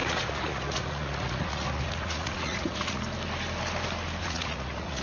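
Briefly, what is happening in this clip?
Antonio Carraro TRX9900 tractor's diesel engine running steadily under load as it skids a large log.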